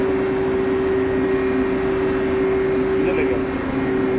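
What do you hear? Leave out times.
Steady, loud engine-room noise from a running marine diesel, a constant drone with two humming tones under a wide hiss.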